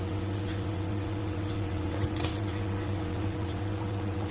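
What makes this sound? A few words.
spoon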